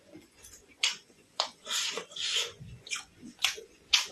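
Close-miked mouth sounds of a person chewing steamed vegetable momo: faint wet smacks and sharp clicks, several a second.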